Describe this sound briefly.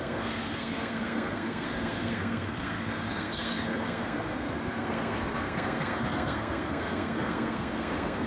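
CN double-stack container freight cars rolling past steadily, steel wheels rumbling and clattering over the rails.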